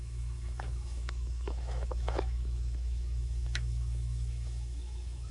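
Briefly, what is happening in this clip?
Goodman air handler running with a steady low hum.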